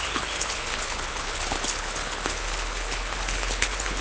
Le Fau, France - A long night of snowfall, sleet and hail
During a long night and an early morning, a shower of snow falls on a small hamlet named Le Fau, in the Cantal mountains. We have to wait very long time before continuing the hike. Recorded at the end of the night, near the cheese factory of Jacques Lesmarie.